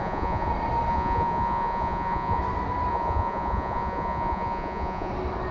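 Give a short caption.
Steady, fairly loud indoor rumble of a large shopping-mall atrium.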